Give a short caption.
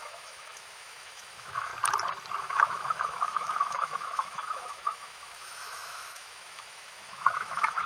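Scuba diver's exhaled air bubbles heard underwater.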